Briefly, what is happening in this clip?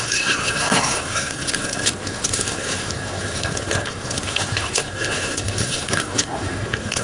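Dry, gritty sand-cement lumps crushed and crumbled by hand: a steady grainy crunching and trickling of falling grit.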